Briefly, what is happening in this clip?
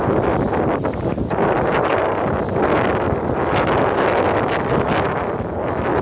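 Wind buffeting the microphone in gusts.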